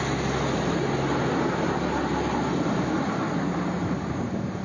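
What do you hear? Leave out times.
Two WM-15A motor draisines running through on the rails, their engine and running noise growing steadily louder as they come close and pass.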